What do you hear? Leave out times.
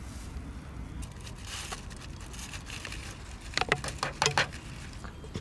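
An aluminium foil tray being handled and set down in dry grass.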